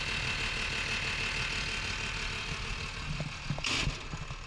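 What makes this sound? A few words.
bulldozer engine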